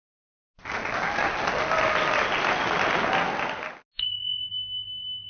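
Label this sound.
applause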